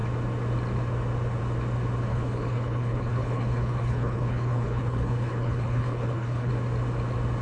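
Steady low hum with a constant hiss, unchanging throughout: the background noise of the recording room and microphone.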